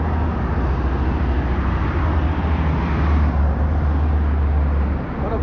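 Road traffic on a multi-lane road, cars passing as a steady wash of noise with a strong low rumble that eases about five seconds in.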